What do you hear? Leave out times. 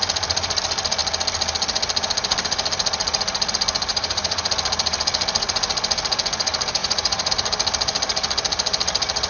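Super 8 film projector running with a rapid, even mechanical clatter.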